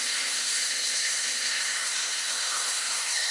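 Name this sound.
RC helicopter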